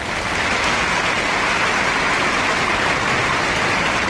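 Audience applauding: clapping swells right at the start and then holds steady.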